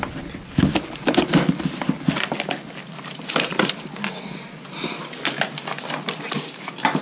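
Irregular sharp plastic clicks, knocks and rustling from a Scott SCBA second-stage regulator being slid into an AV-3000 face mask's port and turned to lock, with the click of the regulator's latch button catching.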